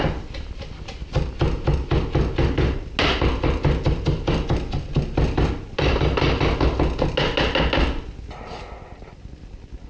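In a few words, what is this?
knife chopping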